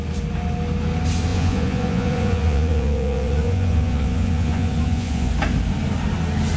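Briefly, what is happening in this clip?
Volvo EC210B crawler excavator's diesel engine running steadily under load.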